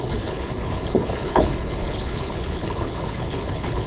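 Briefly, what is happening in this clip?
Steady bubbling, rushing noise of steam condensing in a 2-inch acrylic pipe, with condensate-induced water hammer suppressed by 1% air.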